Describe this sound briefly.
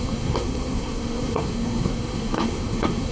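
Wet mouth clicks and lip smacks from chewing fried rib meat with the mouth closed.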